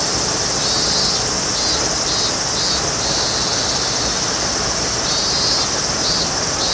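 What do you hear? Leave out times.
Cicadas droning in a steady high-pitched summer chorus.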